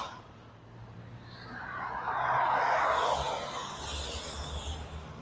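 A car driving past on a rain-soaked road: the hiss of its tyres on the wet surface swells to a peak about three seconds in and then fades, with a low rumble as it goes by.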